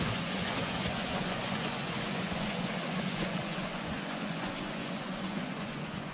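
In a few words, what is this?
river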